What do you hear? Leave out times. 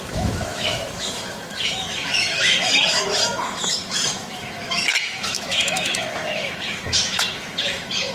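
Male red-sided Eclectus parrot vocalising.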